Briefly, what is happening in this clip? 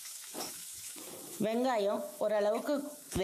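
Sliced onions and dried red chillies sizzling in hot oil in a stainless steel pan, stirred with a steel ladle that clinks and scrapes against the pan.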